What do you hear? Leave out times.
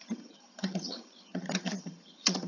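Typing on a computer keyboard: faint, quick runs of key clicks broken by short pauses.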